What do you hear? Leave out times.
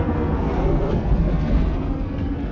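A large vehicle passing close by.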